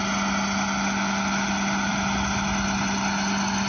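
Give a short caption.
International 7400 truck's diesel engine running steadily, a constant engine hum.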